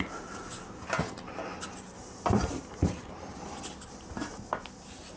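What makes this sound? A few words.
baking tray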